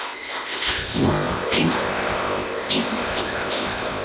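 BMW E46's M54 straight-six starting up about a second in, then running on the throttle with its revs rising and falling unevenly. It won't hold an idle on its own, the stalling fault behind codes P1504/P1508 that is most often caused by a bad idle control valve.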